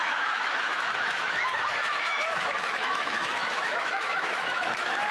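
Studio audience laughing steadily, a dense crowd laugh without a break.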